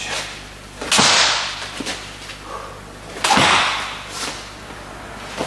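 Three sharp slapping hits from a close-range martial-arts exchange of strikes and blocks, spaced about two to two and a half seconds apart, each trailing off over about a second.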